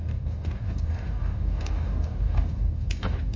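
Film room tone: a low steady hum with scattered faint clicks and rustles of small movements at a table.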